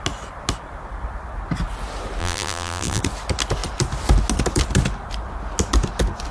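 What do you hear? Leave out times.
Typing on a computer keyboard. A few scattered keystrokes and clicks come first.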